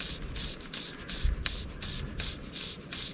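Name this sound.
fly line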